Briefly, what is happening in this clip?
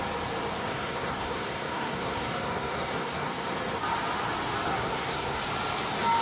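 Steady hiss and hum of running workshop machinery around a CNC trimming machine.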